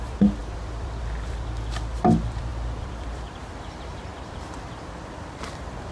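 Two sharp wooden knocks about two seconds apart, the second ringing on a little longer: peeled logs knocking against each other as they are laid across one another.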